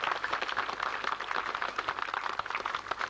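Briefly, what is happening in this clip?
Crowd applauding.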